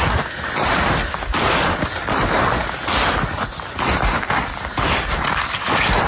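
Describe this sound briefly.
Footsteps trudging through deep snow, a steady walking pace of crunching, swishing steps.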